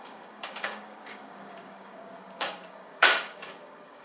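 Light knocks and clicks of kitchen handling at a blender jar, the loudest a sharp clack about three seconds in, over a faint steady refrigerator hum.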